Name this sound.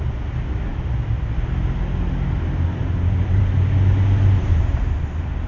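traffic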